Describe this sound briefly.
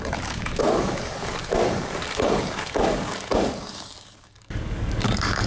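Car tyre rolling over and crushing things on concrete.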